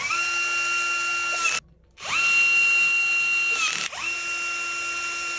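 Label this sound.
power drill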